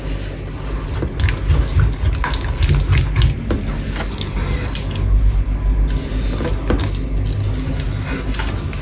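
Silicone spatula stirring Nutella into cream in an aluminium saucepan: soft, irregular wet squishing with scattered small clicks of the spatula against the pan.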